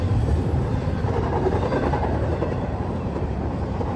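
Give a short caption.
Norfolk Southern double-stack intermodal train's well cars rolling past: a steady rumble of steel wheels on rail with clicking over the rail joints, swelling and easing as the cars go by.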